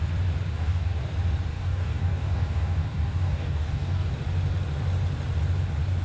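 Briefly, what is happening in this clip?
Steady low rumble of an idling engine, even in level throughout.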